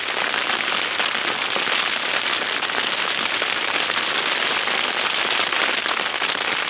The rain knocks on the roof of the tent, White Sea, Russia - The rain knocks on the roof of the tent
The rain knocks on the roof of the tent.
Стук дождя по крыше палатки.